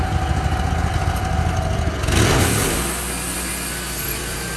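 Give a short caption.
Wood-Mizer LT15 sawmill's gas engine running.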